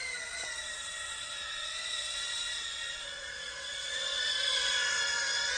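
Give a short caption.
iFlight Defender 16 sub-250 g 2S cinewhoop in flight: the high-pitched whine of its motors and propellers.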